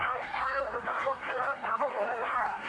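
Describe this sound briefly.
A pack of boar-hunting dogs barking and yelping all at once, many short wavering cries overlapping without a pause.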